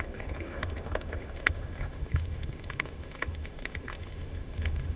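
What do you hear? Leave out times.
Muffled underwater sound through a waterproof camera housing: a steady low rumble of moving water with scattered sharp clicks and crackles.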